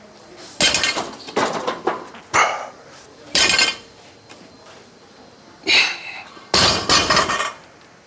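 Loaded barbell with bumper plates being lifted and set down on a rubber lifting platform during a set of deadlifts: a series of about six heavy thuds and clanks, the last one longer.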